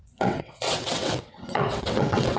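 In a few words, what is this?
cling film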